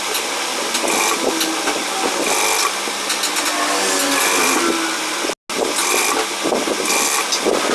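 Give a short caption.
Industrial lockstitch sewing machine running in short runs as it stitches the folded slit edge of a cotton top, its motor humming with repeated surges and knocks.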